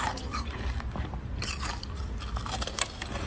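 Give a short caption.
Freezer frost crunched in rapid, irregular bites and chews, heard close up.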